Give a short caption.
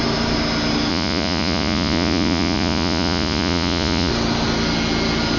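Sawmill engine running steadily while pine boards are milled.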